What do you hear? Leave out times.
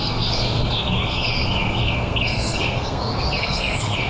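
Many small birds chirping and chattering continuously.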